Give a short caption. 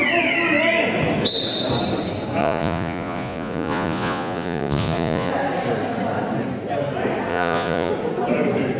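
Live basketball game in a reverberant gym: the ball bouncing on the court, sneakers squeaking sharply now and then, and players and spectators calling out.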